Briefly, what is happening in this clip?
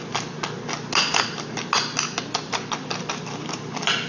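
A metal spoon clinking against a ceramic cereal bowl while eating.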